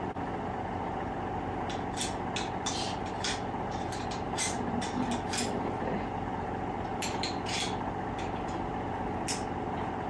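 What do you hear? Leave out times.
Hand pruners being handled, opened and closed, giving irregular light metallic clicks and snips, with a faint steady hum underneath.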